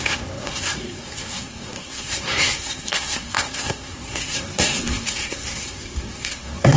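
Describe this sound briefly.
Basketball trading cards being flipped through in the hands: faint, scattered card clicks and rustles.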